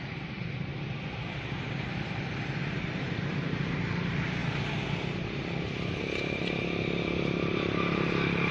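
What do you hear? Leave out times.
Motor vehicle engine running nearby.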